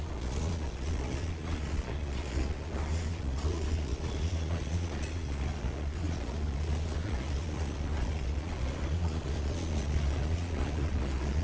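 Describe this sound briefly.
Freight train of open-top and covered hopper cars rolling past close by: a steady heavy rumble of steel wheels on rail, with scattered wheel clicks.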